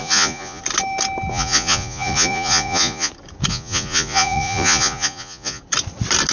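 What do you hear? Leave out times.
Seat belt latch plate clicked into and out of its buckle over and over, many sharp metal clicks and rattles, in the rapid unbuckle-rebuckle sequence used to disable the 2015 Dodge Journey's seat belt chime.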